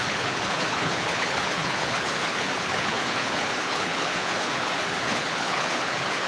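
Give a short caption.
Heavy rain falling steadily, with water pouring off the roof edges and splashing onto the flooded ground.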